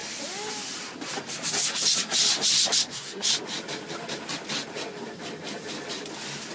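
Automatic car wash brushes scrubbing over the car's body, heard from inside the cabin: a rapid, pulsing rubbing and swishing, louder for a stretch about one and a half to three seconds in.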